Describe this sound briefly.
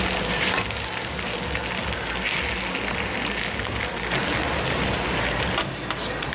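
Flat Korean dumplings (napjak mandu) sizzling as they pan-fry in oil in a nonstick frying pan.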